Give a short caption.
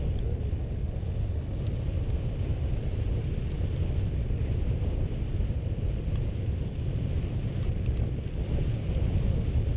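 Wind buffeting the camera microphone during a tandem paraglider flight: a steady, loud low rumble.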